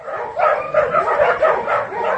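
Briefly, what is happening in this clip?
Dog yipping and whining, short high calls following one another without a break.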